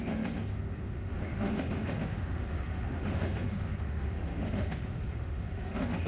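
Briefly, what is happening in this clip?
Double-stack intermodal container train passing at speed.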